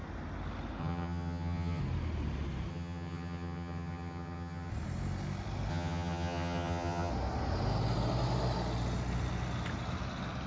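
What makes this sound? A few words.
car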